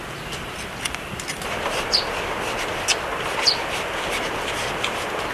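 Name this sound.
bird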